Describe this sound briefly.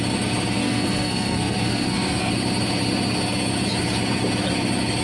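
Front-loading washing machine spinning with a steady mechanical hum, strong enough that the basin and cat on top are expected to be shaken off.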